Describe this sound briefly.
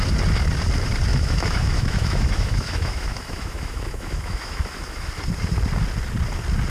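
Wind buffeting the microphone of a skier's camera during a fast run down a groomed piste, mixed with the hiss of skis on the snow.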